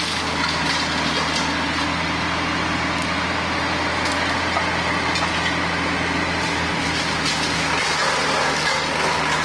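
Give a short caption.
TYM T474 tractor's diesel engine running under PTO load to power the hydraulic pump of a Hardee Brush Tiger rotary cutter, while the cutter's blade shreds cedar branches with a constant whir and crackle of splintering wood.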